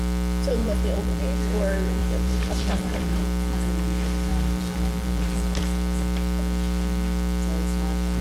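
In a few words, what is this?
mains hum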